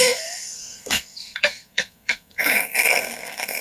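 A woman's silent, breathy laughter: a short sound at the start that fades away, a few sharp clicks, then a longer breathy laugh starting about two and a half seconds in.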